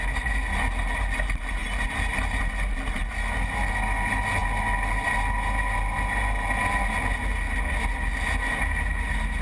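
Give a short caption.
Side-by-side UTV driving fast on a dirt road, its engine running steadily under load, picked up by a camera mounted on the vehicle with a constant wind rumble over the microphone.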